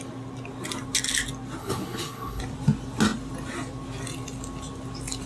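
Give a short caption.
Eggshells being cracked and pulled apart over a glass mixing bowl: scattered small crisp crackles.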